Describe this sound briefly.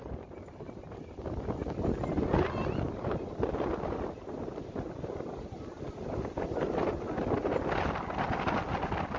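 Wind buffeting the microphone in uneven gusts.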